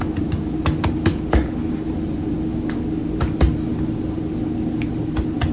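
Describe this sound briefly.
Scattered light taps and clicks of fingertips pressing and lifting a thin dough sheet on a wooden cutting board, over a steady low hum.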